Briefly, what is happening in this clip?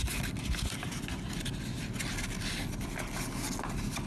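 A sheet of origami paper being folded and creased by hand: irregular crinkling and rustling, with many sharp little crackles as the paper is bent and pressed flat.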